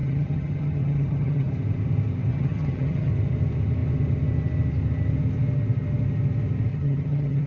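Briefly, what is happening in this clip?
Claas Axion 850 tractor's six-cylinder diesel engine running steadily under load, pulling a reversible plough through the soil. It gives a deep, even drone with a thin steady whine above it.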